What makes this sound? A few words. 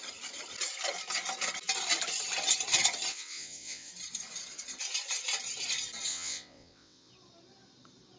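water pouring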